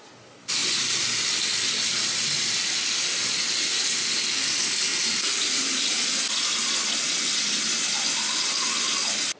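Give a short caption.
Bathroom sink tap running steadily into the basin.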